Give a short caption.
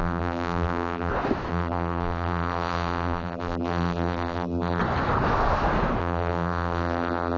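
Wind buffeting a surfboard-mounted GoPro's microphone, mixed with seawater rushing and splashing around the board as it moves through the surf.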